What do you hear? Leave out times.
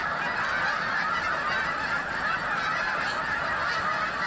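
A large flock of Canada geese honking without pause, many calls overlapping into a continuous din.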